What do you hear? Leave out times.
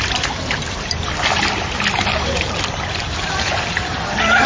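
Pond-side outdoor ambience: a steady low rumble with small birds chirping and a few sharp clicks.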